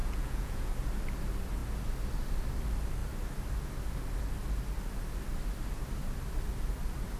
cologne, inside minoriten kirche, silence
inside the church in the afternoon - silence surrounded by the dense city traffic noise
social ambiences/ listen to the people - in & outdoor nearfield recordings
29 September, ~18:00